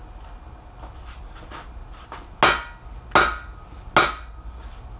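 Three mallet blows, a little under a second apart, on the end of a long steel driver bar, driving a balance shaft bearing into its bore in a 3.7L V6 engine block. Each strike rings briefly, and a few faint taps come before them. The bearing is still being driven home, not yet seated.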